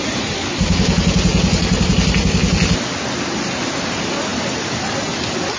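Muddy floodwater rushing down a street, a steady roar of moving water. About a second in, a low, fast throbbing joins it for about two seconds and then stops.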